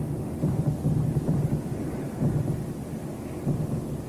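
Low, continuous rumbling of an aerial bombardment, swelling and fading irregularly without sharp individual bangs.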